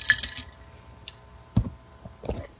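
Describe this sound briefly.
Scattered light clinks and knocks of handling around a glass jar of charcoal chunks.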